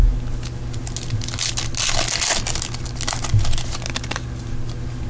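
Stiff glossy trading cards handled and slid against one another by hand, with light clicks and a cluster of crisp scraping rustles about one to two seconds in.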